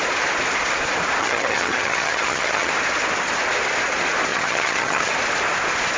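Hailstorm: hailstones and rain falling steadily on the ground and foliage, a dense, even hiss.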